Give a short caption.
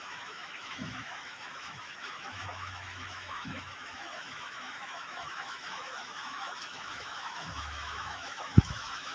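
Steady hiss of rain falling.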